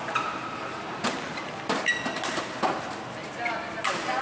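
Badminton doubles rally: rackets strike the shuttlecock about six times, sharp cracks coming every half second to a second. There is a short high squeak about two seconds in, over crowd chatter.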